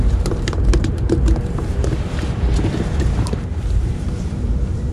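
Quick light clicks and taps from handling a spinning rod and reel, most of them in the first two seconds, then a few scattered ones, over a steady low rumble.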